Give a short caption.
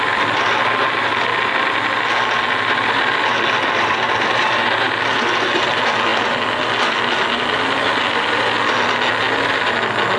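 Electric blender motor running steadily with its small grinding jar, chopping green chilies and aromatics into a coarse green paste.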